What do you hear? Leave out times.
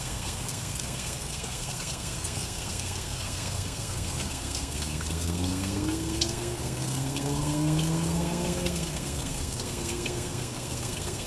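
Steady rain falling, an even hiss of drops.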